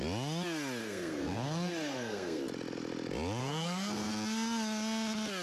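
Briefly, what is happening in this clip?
Small one-handed top-handle two-stroke chainsaw revving over and over, each rev climbing and dropping again, some held briefly at full throttle as it cuts into a cottonwood limb.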